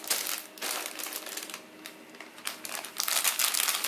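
Clear plastic bags holding model-kit sprues crinkling as they are handled, in crackly spells that ease off briefly around the middle.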